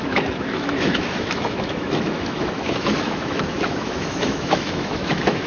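Water lapping against a small boat's hull, with wind buffeting the microphone and small irregular knocks and clicks.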